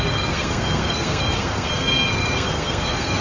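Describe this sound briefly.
Crawler crane piling rig running steadily.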